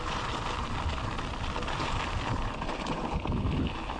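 Mountain bike rolling fast downhill over a gravel and dirt trail: steady tyre and trail rattle with wind rumbling on the camera's microphone.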